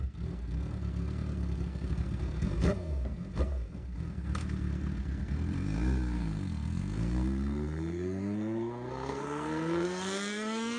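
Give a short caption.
Kawasaki Z1000 inline-four running loud through a full SC Project CRT exhaust with no catalytic converter. The engine sound sets in abruptly.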